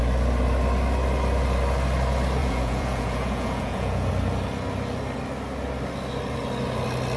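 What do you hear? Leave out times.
Tractor diesel engines running under load in mud, a steady low engine drone.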